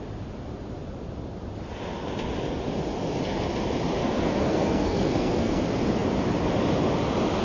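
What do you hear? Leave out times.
Sea surf breaking and washing up a sandy beach, a continuous rush that swells and eases, with wind buffeting the microphone.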